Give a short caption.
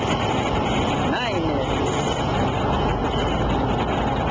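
Loud, steady road traffic noise.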